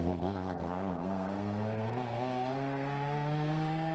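Peugeot 205 rally car's engine under hard driving through a corner: the revs waver up and down for about two seconds, then climb steadily as the car accelerates away.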